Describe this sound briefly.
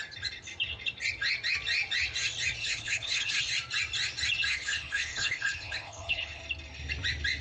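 Swiftlet lure calls.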